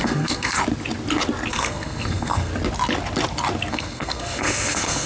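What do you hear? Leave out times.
Close-up biting and chewing of crispy pata, deep-fried pork knuckle, with many sharp, irregular crunches from its crackling skin.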